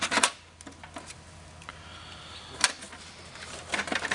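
Hard plastic clicks from the tray lock slider on an HP LaserJet 4250's 500-sheet paper tray being slid by hand: a quick run of clicks at the start, one sharp click a little before the three-second mark, and another run of clicks near the end.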